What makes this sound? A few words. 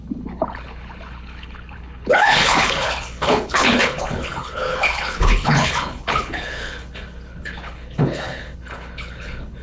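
water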